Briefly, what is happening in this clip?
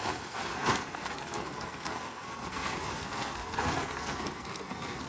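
Plastic tarp rustling and crinkling as it is handled, with many small crackles.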